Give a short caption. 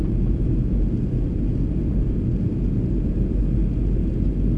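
Steady low rumble of a jet airliner's engines and airflow heard inside the passenger cabin during the descent.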